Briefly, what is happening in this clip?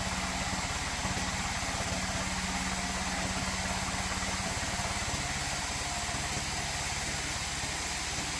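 Large band sawmill running steadily as its blade saws teak wood on the carriage, a continuous loud machine drone.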